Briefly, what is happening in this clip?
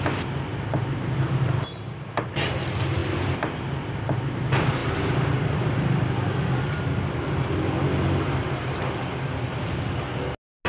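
A motor running steadily, with a low hum under a loud hiss and a few knocks.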